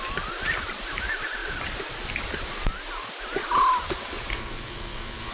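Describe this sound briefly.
Night-time animal calls.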